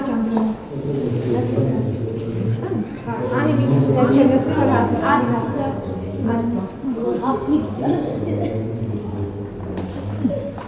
Garni, Arménie - Garni temple
Tourists, visiting the very old Garni temple.